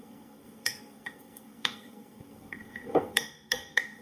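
Metal spoon clinking against the inside of a glass mason jar as it works flour and water: scattered sharp clinks, coming faster and louder near the end.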